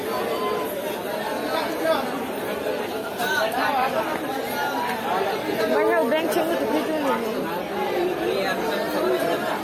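Crowd chatter: many voices talking over one another, with a nearer voice standing out more clearly from about five and a half seconds in.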